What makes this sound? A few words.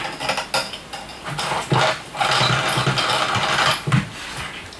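cat toy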